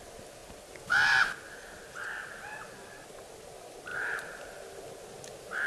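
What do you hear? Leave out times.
Crows cawing: about six separate caws spaced irregularly.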